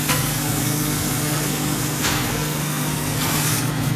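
Vertical form-fill-seal packaging machine running: a steady low hum under a loud hiss that swells in short bursts about a third of a second in, about two seconds in, and near the end, as the bag film is drawn down through the sealing jaws.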